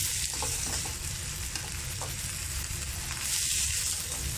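Diced onion and vegetables sizzling in hot oil in a stainless steel honeycomb wok while a metal ladle stirs them, with light scrapes of the ladle on the pan. The sizzle swells twice as the vegetables are turned over, near the start and again about three-quarters through.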